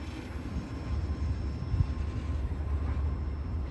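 Freight train's empty intermodal well cars rolling away on the rails: a steady low rumble of wheels with a few faint clicks.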